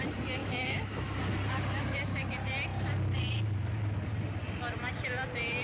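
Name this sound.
auto-rickshaw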